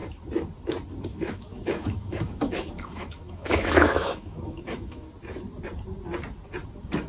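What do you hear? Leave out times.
Close mouth sounds of a person eating a handful of maize rice mixed with dal.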